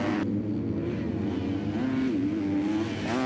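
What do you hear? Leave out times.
Four-stroke motocross bike engines racing on a dirt track, their pitch rising and falling as the riders rev and shift.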